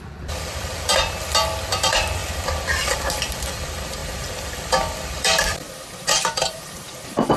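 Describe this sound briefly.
A metal spoon clinking and scraping against a steel frying pan while cooked pakoras are lifted out of hot oil, over a faint sizzle of the oil.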